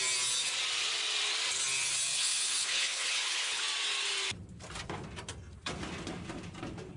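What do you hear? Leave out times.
Angle grinder with a cutoff wheel cutting through a rusted sheet-metal car floor pan, a steady hiss with a motor whine that sags and rises under load.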